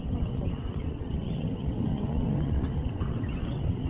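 Night-time chorus of crickets: a steady, faint, high-pitched trill over a low rumble.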